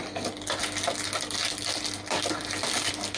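Cardboard calendar door being opened and its contents handled: scattered light clicks and taps, over a faint steady hum.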